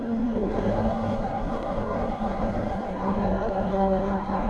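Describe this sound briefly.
Rear-engined Simca race car's four-cylinder engine, heard from inside the cockpit, running hard at high revs. Its pitch climbs slowly through each gear.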